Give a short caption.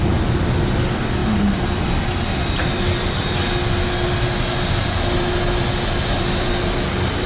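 Steady low roar of a Nortec gas-fired steam humidifier running with its burners lit.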